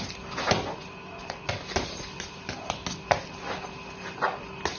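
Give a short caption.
Gloved punches landing on a hanging heavy bag.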